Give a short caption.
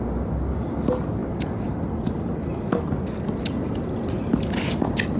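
Tennis rally: sharp pops of a tennis ball struck by rackets.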